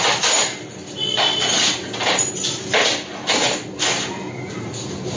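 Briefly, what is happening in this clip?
Small bottles and containers on a wooden shelf being picked up and set back down as it is dusted by hand with a cloth: a string of light knocks and clatters.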